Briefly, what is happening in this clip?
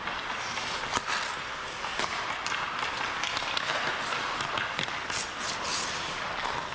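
Ice hockey rink sounds: a steady scraping hiss of skates on the ice, broken by frequent sharp knocks of sticks and pucks and of pucks hitting the boards.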